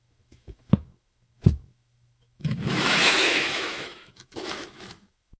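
Objects being handled on a work surface: two sharp knocks a little under a second apart, then a second or two of rustling and scraping. The sound cuts off abruptly shortly before the end.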